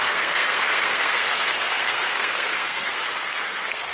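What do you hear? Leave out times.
Large concert-hall audience applauding, the clapping slowly dying away.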